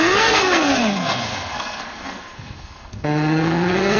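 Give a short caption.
Motorcycle engine.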